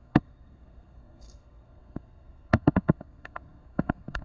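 A series of sharp, irregular clicks and taps: one near the start, a quick cluster a little under three seconds in, then several more spaced out towards the end.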